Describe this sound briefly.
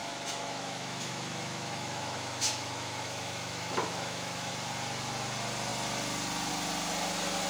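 A small engine running steadily.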